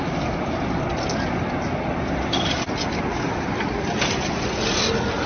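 Brief rustles and crackles of dry branches and grass as a bundle of firewood is carried along a footpath, over a steady low rumble.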